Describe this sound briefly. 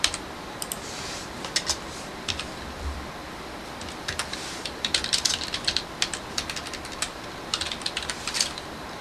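Computer keyboard typing: sharp key clicks in irregular short bursts, separated by pauses.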